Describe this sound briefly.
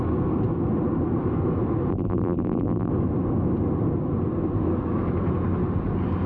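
Steady engine and tyre noise heard inside the cabin of a moving road vehicle, with a low hum beneath it.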